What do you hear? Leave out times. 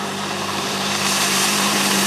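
Outboard motor of a Sibir 460 plastic motorboat running at speed as the boat passes by. The steady engine hum.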